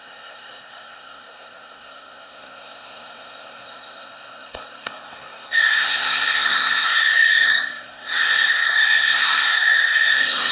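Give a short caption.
CNC spindle turning a 0.8-module gear cutter through a brass blank. A steady high spindle whine is broken by loud, pitched stretches of cutting.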